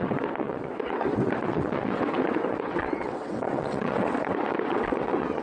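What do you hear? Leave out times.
Distant aerial fireworks: a dense, unbroken run of bangs and crackles from many shells bursting at once.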